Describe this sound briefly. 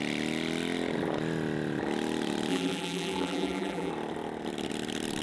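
Fuel-injected V-twin motorcycle engine running as the bike is ridden at low speed, its pitch rising and falling with the throttle.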